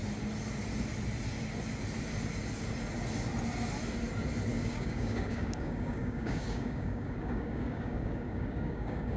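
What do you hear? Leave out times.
Vintage R1/9 subway train running on the rails, heard from inside the front car: a dense, steady rumble of wheels and car body.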